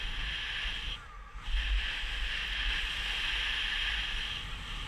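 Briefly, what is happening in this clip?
Skis hissing steadily over snow during a downhill run, with wind buffeting the microphone as a low rumble.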